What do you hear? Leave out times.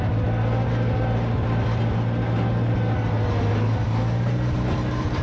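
Gehl skid steer's engine running steadily, heard from the operator's seat.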